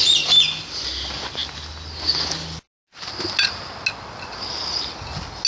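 Small birds chirping over a steady high hiss of outdoor background noise. After a brief cut to silence about two and a half seconds in, there are three sharp clinks of cutlery on plates, the last near the end the loudest.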